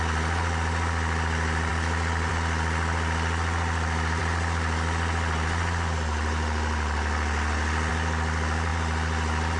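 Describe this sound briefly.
Tractor's Perkins diesel engine running steadily under load while pulling a plough.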